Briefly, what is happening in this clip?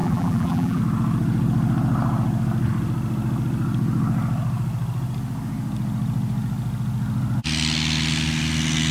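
A Bücker Bü 180 Student's 60 hp Walter Mikron inverted inline engine runs steadily at lower power.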